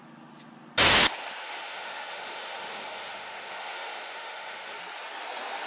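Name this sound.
boat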